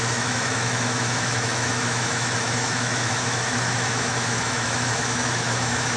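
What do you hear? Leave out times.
Bathroom exhaust fan running steadily, a constant airy whir with a low hum, drawing air through 3-inch foil dryer duct.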